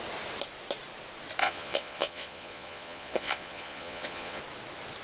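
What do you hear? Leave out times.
Knife blade knocking on a wooden cutting board as a fish is scaled and cut.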